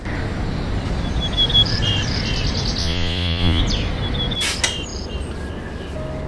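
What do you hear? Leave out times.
Outdoor morning background.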